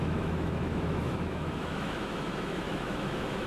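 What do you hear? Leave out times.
Gale-force blizzard wind buffeting the microphone over the steady low rumble of a vehicle driving on the highway.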